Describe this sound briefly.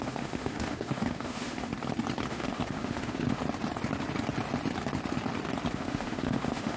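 Heavy rain drumming on a tent's fabric, heard from inside the tent: a dense, irregular patter of drops over a steady hiss.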